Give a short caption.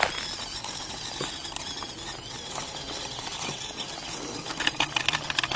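Small electric motor and gears of a 1/24-scale FMS FCX24 Power Wagon RC crawler whining as it drives, the pitch rising and falling with the throttle, with many small clicks and scrapes along the way.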